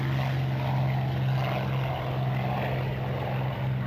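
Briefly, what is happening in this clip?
Piston-engined propeller aircraft taxiing close by at low power.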